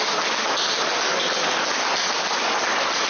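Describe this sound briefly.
Audience applauding, a long steady round of clapping.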